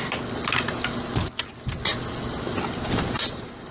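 A run of irregular light clicks and taps from objects being handled, with a sharper click about three and a half seconds in.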